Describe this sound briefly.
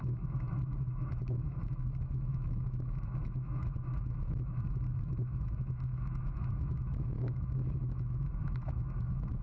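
Steady wind noise buffeting a handlebar-mounted GoPro on a road bike riding at about 24 mph, with road rattle from the bike on asphalt.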